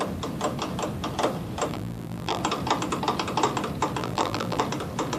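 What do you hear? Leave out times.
Rapid, irregular light clicking, like typing.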